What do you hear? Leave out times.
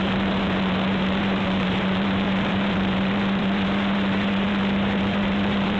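Brushless electric motor and propeller of an RC Cub model plane in flight, heard from its onboard camera.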